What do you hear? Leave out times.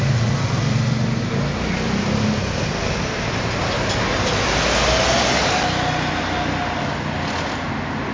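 Motorcycle and car engines running and passing by, with slow swells as vehicles go past.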